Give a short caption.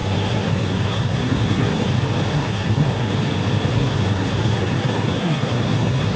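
Steady roar of a glassblowing studio's gas-fired furnaces and glory hole burners with their blowers: an even, unbroken noise with a faint steady hum in it.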